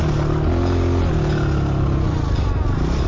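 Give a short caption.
Honda CRF125F dirt bike's single-cylinder four-stroke engine running as it is ridden on a motocross track, its pitch rising and falling with the throttle.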